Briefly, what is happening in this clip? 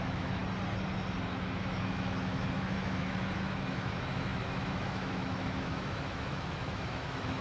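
John Deere 7350 self-propelled forage harvester chopping grass silage: its engine and cutterhead give a steady drone over an even rushing noise, mixed with the John Deere tractor pulling the trailer alongside.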